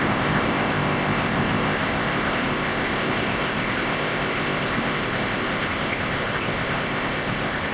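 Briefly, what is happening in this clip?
Mountain waterfall rushing steadily: an even wash of falling water, bright and unchanging.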